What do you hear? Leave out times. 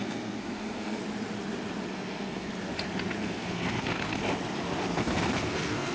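7.25-inch gauge Co-Co battery electric locomotive running light along the track: a steady rumble of steel wheels on rail.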